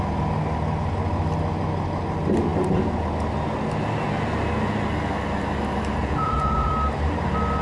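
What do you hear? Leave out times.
Heavy plow-and-sander dump truck's engine running as it backs up slowly, its backup alarm beeping on and off.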